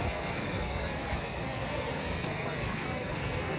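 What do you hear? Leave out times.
Steady rushing wash of sea surf breaking along a shallow sandy shore, an even noise without distinct events.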